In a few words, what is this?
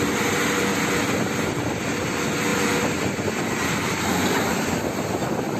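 motor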